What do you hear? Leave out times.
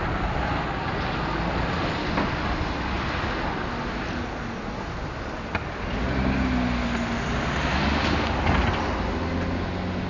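A single-deck bus drives past close by.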